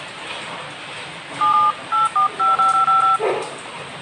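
Keypad tones from a Vsmart Joy 3 smartphone's dial pad as a number is tapped in. A quick run of short two-note beeps starts about halfway through, and the last several are all the same tone.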